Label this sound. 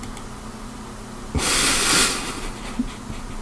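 breathing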